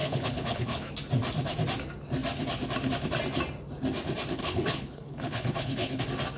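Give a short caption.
Zucchini grated on a handheld grater into a glass bowl.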